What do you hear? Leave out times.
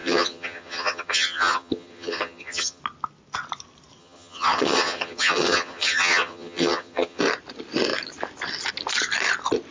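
Dry chunks of edible clay being bitten and chewed: a dense run of brittle crunches throughout.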